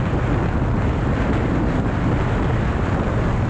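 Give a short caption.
Harley-Davidson Dyna Street Bob's air-cooled V-twin engine running steadily at highway cruising speed, its exhaust note holding an even pitch, under a constant rush of wind on the microphone.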